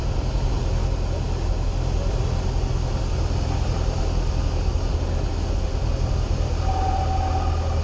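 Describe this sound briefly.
Single-engine light aircraft's propeller engine running steadily at low power through the final approach and landing, heard from inside the cockpit.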